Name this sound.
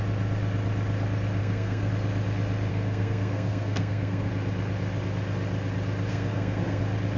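boat engine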